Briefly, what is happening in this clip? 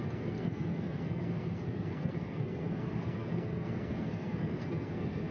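Steady in-flight cabin noise of a Boeing 787 Dreamliner: the constant low roar of its Rolls-Royce Trent 1000 engines and the airflow past the fuselage, with a few faint steady hums.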